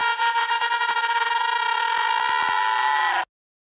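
The closing sound of the track: a steady, horn-like tone of several pitches held together over a fast run of clicks that speeds up. It cuts off suddenly about three and a half seconds in.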